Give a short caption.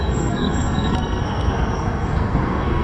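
Steady low outdoor rumble.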